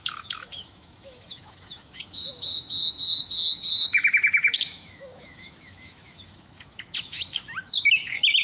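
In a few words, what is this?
nightingale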